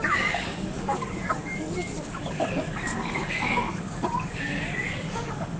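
A flock of chickens clucking, many short calls overlapping one another.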